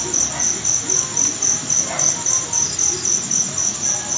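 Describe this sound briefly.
Insect chirping in a steady, even, rapidly pulsing trill, with a few faint clicks.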